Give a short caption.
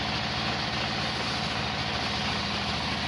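Large vertical band saw running and ripping lengthwise through a thick wooden slab: a steady, loud cutting noise over the constant low hum of the saw's motor.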